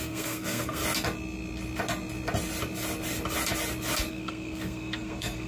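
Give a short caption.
A toothbrush scrubbing and scraping along refrigerator condenser coils, with frequent small clicks and taps as the brush and a thin tool knock against the metal tubes and wires, over a steady hum.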